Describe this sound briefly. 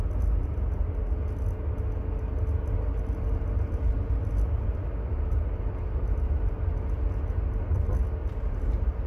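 A 1993 Mercedes W124 220CE coupe driving, with its 2.2-litre four-cylinder engine and a steady low road rumble.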